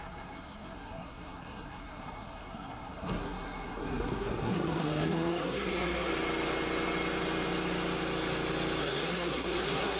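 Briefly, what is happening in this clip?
Norwood LumberMax HD38 portable band sawmill's engine running slowly.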